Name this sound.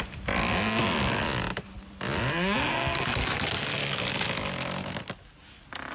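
tree creaking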